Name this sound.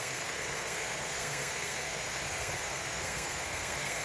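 waterfall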